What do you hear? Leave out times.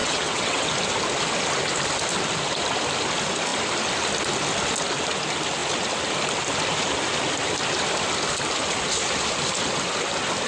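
Stream water flowing steadily, with a few short clicks scattered through.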